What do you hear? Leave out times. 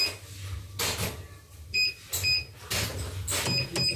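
CNY portable embroidery machine.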